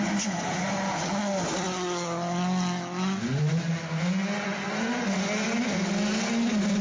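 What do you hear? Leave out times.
Two WRC rally cars with 1.6-litre turbocharged four-cylinder engines.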